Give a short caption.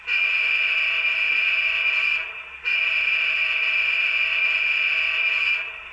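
Sound decoder in an HO-scale model diesel locomotive, an older QSI Q1A, playing a diesel air horn through its small speaker: two long blasts.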